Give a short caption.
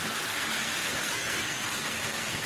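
N-gauge model trains running on KATO sectional track: a steady whirring rush of wheels and motors on the rails.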